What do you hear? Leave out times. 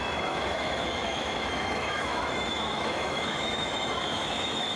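Beijing Subway Line 1 train running through an underground station.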